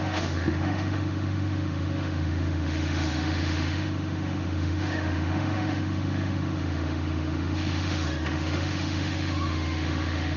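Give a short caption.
Wheeled hydraulic excavator's diesel engine running steadily as the boom and bucket work, its low note dipping and recovering a few times as the hydraulics take load.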